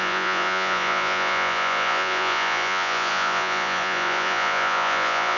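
Handheld stick blender running steadily with an even motor hum, its blade submerged in cold-process soap batter, blending it toward trace.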